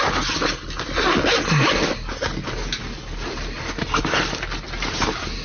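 Zipper on a camo hunting backpack's pocket being worked, with several short zipping strokes and fabric rustling.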